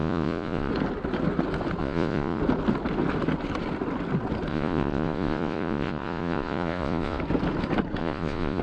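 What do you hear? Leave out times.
Knobby tyres of a Sur Ron X electric dirt bike crunching and rattling over loose rock on a bumpy downhill, with the bike's suspension working.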